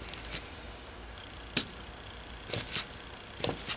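A few faint, sharp metal clicks and taps of a small screwdriver working the inlet needle's metering lever on a Tillotson HS chainsaw carburetor, which is leaking down fast under a pressure test. The loudest click comes a little under two seconds in.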